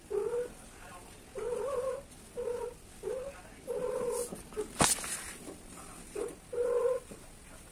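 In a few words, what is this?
cat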